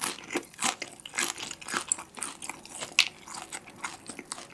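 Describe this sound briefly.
Crispy battered fried chicken drumstick being bitten and chewed close to the microphone: the crust crunches with dense crackles throughout.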